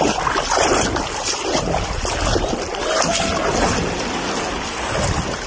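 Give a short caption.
Shallow sea water splashing and sloshing in irregular bursts as someone wades through it, with wind rumbling on the microphone.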